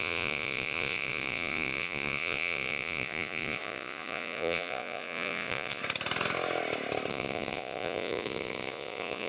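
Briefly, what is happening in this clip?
Chainsaw running at cutting revs, ripping lengthwise along a log of madang wood to saw it into 5×10 beams. The engine note wavers up and down as the chain bites and eases through the cut.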